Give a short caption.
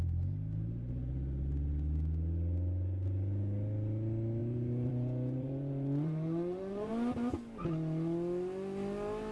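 Turbocharged Honda Prelude four-cylinder engine heard from inside the car on a hard acceleration run.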